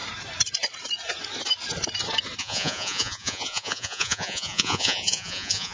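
Irregular light metallic clicks and clinks of hand tools and engine parts being handled during a Harley Twin Cam engine teardown.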